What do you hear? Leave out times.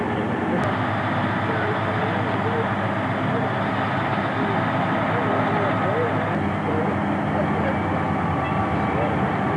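Heavy machinery running steadily, a continuous engine drone at an even level, with indistinct voices under it.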